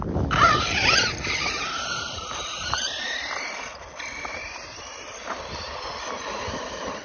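Arrma Kraton 6S RC truck's brushless motor and drivetrain whining as it speeds away over loose dirt, the whine rising and falling with the throttle. It grows fainter with distance and dies away about seven seconds in.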